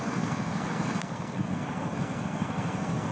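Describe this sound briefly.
Bennche 700 Big Horn utility vehicle's liquid-cooled EFI engine idling steadily.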